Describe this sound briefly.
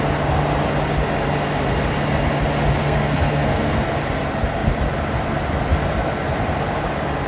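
Peterbilt semi truck's diesel engine pulling steadily at highway speed, heard from an alongside car over steady tyre and wind noise.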